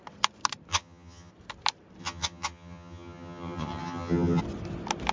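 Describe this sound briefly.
Thin plastic bottle used as a seedling pot crackling and clicking as hands squeeze and roll it to loosen the soil and seedling inside.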